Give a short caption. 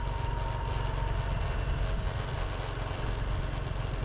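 Steady low rumble of riding along a rough road behind electric kick scooters, wind and ride noise on the moving camera.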